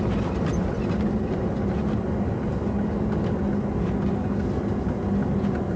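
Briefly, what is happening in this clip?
Lorry engine running while driving, heard from inside the cab: a steady low drone with a few faint clicks.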